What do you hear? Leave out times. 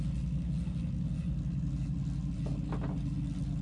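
Sportfishing boat's engines running steadily under way, a loud, even, low drone with a fine rapid pulse.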